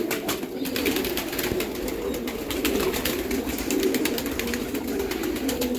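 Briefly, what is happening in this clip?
A flock of red broad-tailed Baku pigeons cooing continuously, many calls overlapping, with scattered short clicks throughout.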